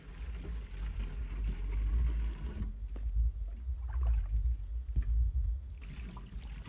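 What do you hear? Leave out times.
Spring water being scooped with a plastic dipper and poured into a plastic jerry can, splashing and trickling in several spells, with knocks of plastic against stone and plastic, over a steady low rumble.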